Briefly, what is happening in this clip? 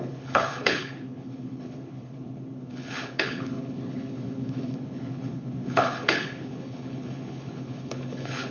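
Slow footsteps on hard stairs and floor.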